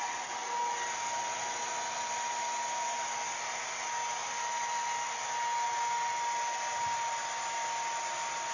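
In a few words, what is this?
hair dryer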